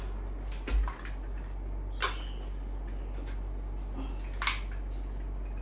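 Items being handled: a dull thump about a second in, then two short sharp clicks, over a steady low hum.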